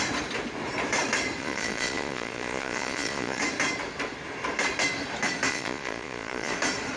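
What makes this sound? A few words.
train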